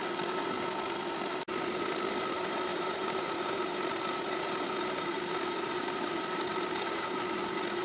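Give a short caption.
CNC milling machine running steadily, its slow-turning spindle driving a 0.2 mm engraving bit through the copper of a PCB blank: an even mechanical hum with a few steady tones.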